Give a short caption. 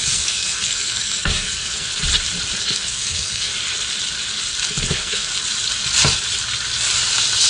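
Pieces of northern pike frying in butter in a skillet: a steady sizzle, with occasional light clicks as the pieces are turned and lifted out.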